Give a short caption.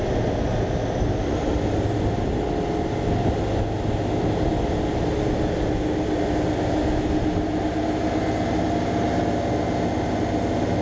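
Motor boat's engine running steadily at cruising speed, with the rush of the churning wake behind the stern.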